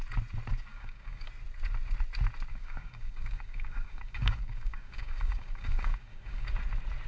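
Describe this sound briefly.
Orange Alpine 160 mountain bike descending a rough dirt trail at speed, heard from a helmet-mounted camera: wind buffeting the microphone as a steady low rumble, with tyres and frame clattering over bumps and roots in a stream of rapid knocks.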